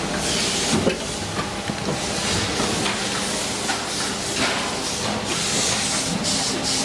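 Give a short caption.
Plastic injection moulding machinery running with a steady hum and hiss, with a few sharp clacks of hard plastic parts being handled.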